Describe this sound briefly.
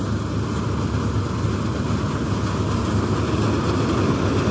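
Malkit 997 combine harvester running steadily as it harvests a grain crop: a constant engine and machinery drone with a low hum underneath.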